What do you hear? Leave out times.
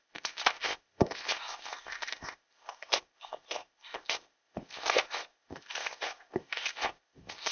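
Fluffy slime with small beads mixed in being squeezed, kneaded and stretched by hand.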